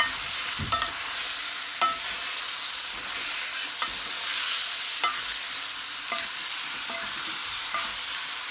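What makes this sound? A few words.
frying chicken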